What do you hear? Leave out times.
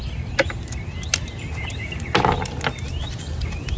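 Screwdriver tightening a worm-gear hose clamp on an outboard's fuel filter: faint scattered clicks and scrapes.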